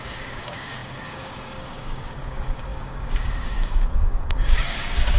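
Cordless drill backing out the screws that hold the seat cushion to a wooden chair frame. It is quiet at first, then a low, rough rumble builds from about two seconds in and is loud near the end, with a few light clicks.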